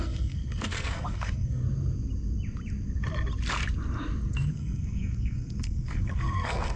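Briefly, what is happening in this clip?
Water sloshing and several short splashes around a kayak as a hooked fish is fought on a bent rod, over a steady low rumble.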